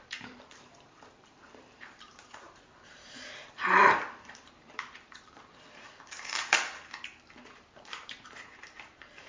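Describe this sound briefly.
A person eating king crab legs close to the microphone: quiet chewing and small clicks.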